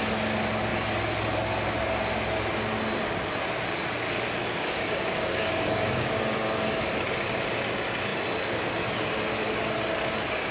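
Steady din of CNC machines running, including a vertical machining center's spindle milling a part in a vise under coolant spray. An even, unbroken machine noise with a couple of held tones.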